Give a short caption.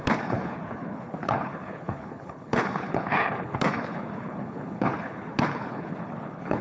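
Aerial firework shells bursting in a display.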